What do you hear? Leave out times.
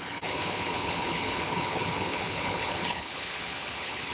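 Homemade band sawmill running, its blade cutting lengthwise through a teak log with a steady machine noise.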